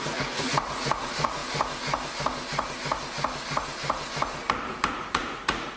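B&S Massey pneumatic power hammer running over a steady machine drone, its ram striking a wooden plank laid on the bottom die about three times a second. The blows grow sharper near the end. This is a test run after adjusting and reassembling the hammer.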